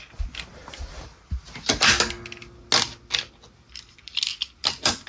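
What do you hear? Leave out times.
Scattered clicks and clacks of small die-cast toy cars being handled and set down.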